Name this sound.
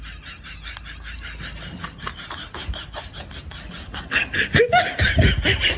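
laughter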